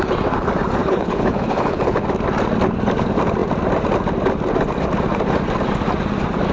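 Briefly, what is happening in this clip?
Tunwal Elektrika electric bike ridden over a rough, potholed road: a steady rushing noise of road and wind, with many small knocks and rattles as its body parts jolt over the bumps.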